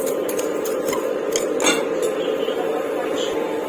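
Wooden chopsticks tapping and scraping against the bowl while turning bread in breadcrumbs: a few scattered light clicks over a steady low hum.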